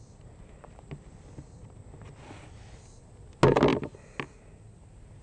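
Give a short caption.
A frame feeder knocked against a metal hive cover to shake out its contents of dead bees and debris.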